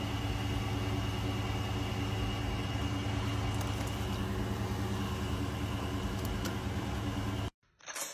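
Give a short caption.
A vehicle engine idling steadily with a low hum.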